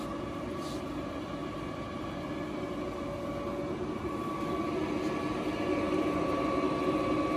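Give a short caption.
Summit 24x120 engine lathe with a 15 HP drive running under power.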